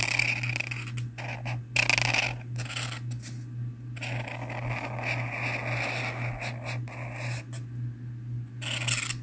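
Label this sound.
marker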